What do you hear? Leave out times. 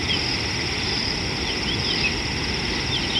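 Insects droning steadily at a high pitch.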